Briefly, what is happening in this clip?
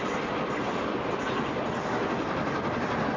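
Peppercorn A1 Pacific steam locomotive 60163 Tornado running through the station at speed with its passenger train; a steady rush of train noise that grows a little louder as the coaches' wheels run past on the track.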